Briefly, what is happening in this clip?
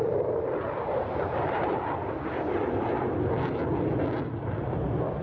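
F-16 Fighting Falcon's jet engine in a flying display.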